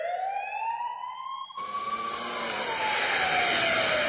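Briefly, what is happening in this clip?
A siren wail opening the recording.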